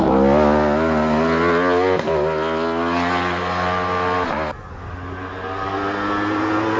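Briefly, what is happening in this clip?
Wolf Thunder sport prototype race car's high-revving engine accelerating hard, its pitch climbing and dropping back at each gear change.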